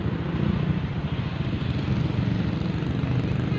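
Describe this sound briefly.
Motorcycle engine running while riding, with wind noise on the microphone.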